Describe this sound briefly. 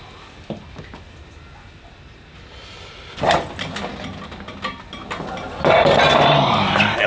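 A vector wrench handle on a cable pulley being set and lifted: a few light metal clicks from the carabiner and strap.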